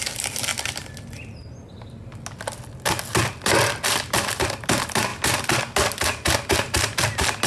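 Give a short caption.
A wooden rolling pin pounding packaged biscuits inside their plastic wrapper on a hard worktop to crush them.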